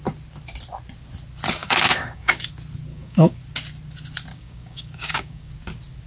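Pokémon trading cards being handled: cards flicked through in the hand and set down on a wooden table, making scattered light taps and paper rustles, with one louder swish about two seconds in.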